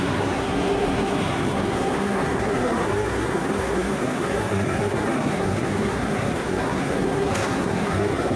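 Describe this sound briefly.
Steady hum and hiss of running plant machinery on an aluminium anodizing line.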